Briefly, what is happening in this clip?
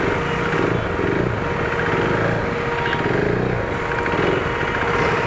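Motorcycle engine running in a city traffic jam.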